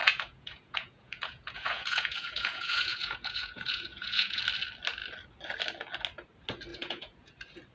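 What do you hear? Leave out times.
Small plastic bag crinkling as it is handled and opened, with small metal jump rings clicking against each other as they are tipped out into a hand. The sound comes in faint, irregular clicks and rustles.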